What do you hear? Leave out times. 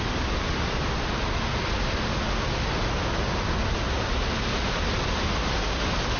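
Carlon Falls, a waterfall on the South Fork of the Tuolumne River running heavy with water, pouring close by: a loud, steady rush of falling water.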